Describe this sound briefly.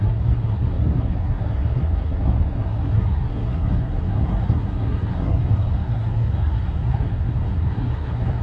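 Honda 400X parallel-twin motorcycle riding at a steady speed: a steady low engine drone under even wind and road noise, heard from a microphone on the bike or rider.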